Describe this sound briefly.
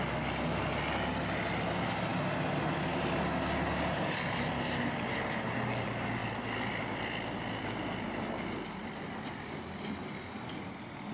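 RÁBA-Steiger articulated tractor's diesel engine running, with a high whistle that rises and falls in pitch as the revs change.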